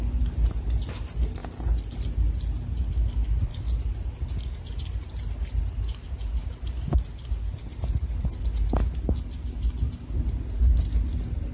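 Pet rat chewing a piece of chicken salad held in its paws: fast, faint clicking and nibbling of its teeth. A sharp thump about seven seconds in is the loudest sound.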